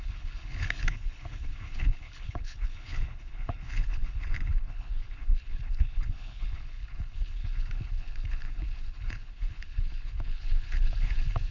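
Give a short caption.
Mountain bike ridden fast over a leaf-covered forest trail, heard from a camera riding with it: a steady rumble with wind on the microphone, tyres crackling through dry leaves, and frequent rattles and knocks from the bike over bumps.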